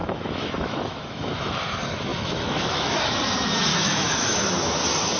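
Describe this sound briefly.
Twin-engine jet airliner on final approach passing low overhead.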